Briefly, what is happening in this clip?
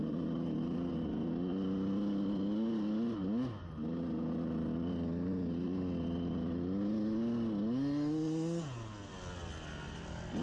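Dirt bike engine running hard, its pitch rising and falling quickly as the throttle is worked, with long steady stretches at speed.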